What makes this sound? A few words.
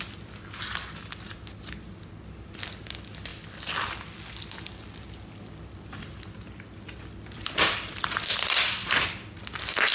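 slime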